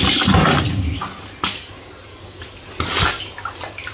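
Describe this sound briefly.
Water splashing and dripping into a plastic mop bucket in irregular bursts as a soaked cloth is wrung out over it, with a few sharp knocks.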